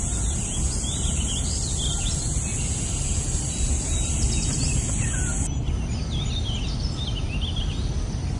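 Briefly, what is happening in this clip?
Farmyard ambience.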